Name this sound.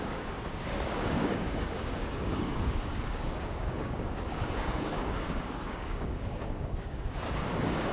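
waves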